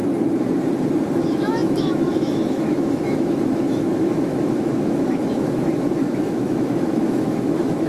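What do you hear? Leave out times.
Steady cabin noise of an airliner in cruise flight: a loud, even rush of engine and airflow noise, low in pitch, unchanging throughout.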